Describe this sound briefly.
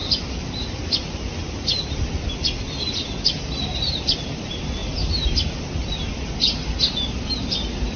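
A flock of scaly-breasted munias calling: many short, high chirps overlapping continuously, over a low background rumble.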